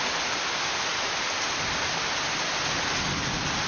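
Heavy thunderstorm rain falling steadily, a dense even hiss, with a low rumble swelling in the second half.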